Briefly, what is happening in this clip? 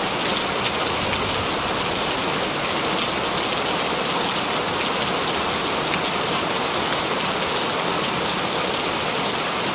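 Heavy rain falling steadily, a dense, even hiss of drops on a surface.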